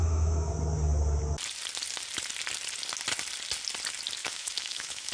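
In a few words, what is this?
frying bacon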